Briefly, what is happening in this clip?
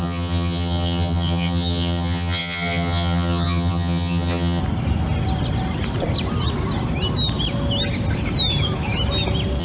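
Birds calling.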